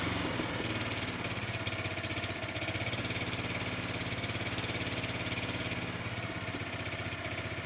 Sound effects > Other mechanisms, engines, machines
ohv gov over take1
Small OHV motor starting and holding varying RPMs. Not a very good take as it was raining outside and i had to run the thing in the garage. I'll retry outside later. Recorded with my phone.
shut-off, rev, starting, four-stroke, motor, stop, shutoff, run, lawnmower, fourstroke, idle, start, lawn-mower, rev-hold, machine, revving